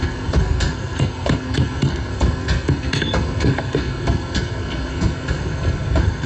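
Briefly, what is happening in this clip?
A hammer tapping an iron ring on the horn of a steel anvil, rounding and sizing the ring.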